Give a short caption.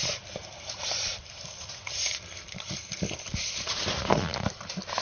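Two-month-old poodle puppy chewing and gnawing a raw chicken foot: faint, irregular crunches and clicks of teeth on skin and bone, coming in clusters of quicker chewing.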